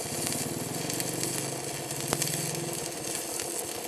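Stick-welding arc from an Arc200 welder burning a 2.6 mm electrode at 72 amps: a steady sizzling crackle with an occasional sharp pop, the sound of a stable, smoothly running arc.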